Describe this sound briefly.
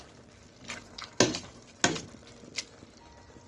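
Boiled carrots sizzling in olive oil in a hot pot.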